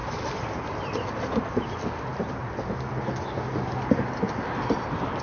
Mountain blvd. Oakland - Daisy and Roy and the chickens - Mountain blvd. Oakland - Daisy and Roy and the chickens
goats Daisy and Roy fighting for their food, chickens also fighting for theirs